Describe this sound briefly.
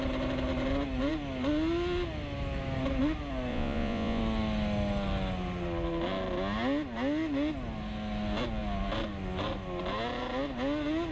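Ported two-stroke sport ATV engine with an aftermarket expansion-chamber exhaust, riding hard with the throttle worked up and down. Its pitch rises and falls repeatedly.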